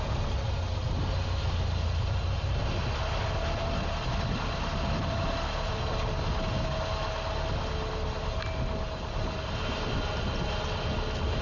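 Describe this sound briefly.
Ford 8N tractor's four-cylinder engine idling steadily.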